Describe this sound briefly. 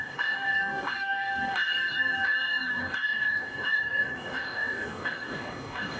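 A locomotive bell rings steadily as VIA Rail's Siemens Charger locomotive 2211 pulls into the station, its strokes growing louder as it approaches.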